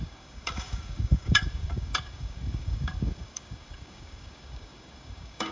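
A metal fish slice clinking and tapping against a frying pan and a plate as fried camp doughnuts are lifted out: a handful of light taps over the first few seconds and one more near the end, over a low rumble.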